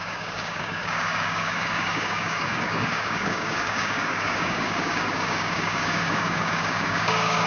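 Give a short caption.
Deutz-Fahr farm tractors' diesel engines running under load, with the sound changing abruptly a few times.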